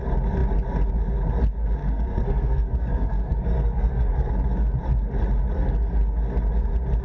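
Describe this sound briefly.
Steady, loud wind rumble on the microphone of a road bicycle's handlebar-mounted camera while riding.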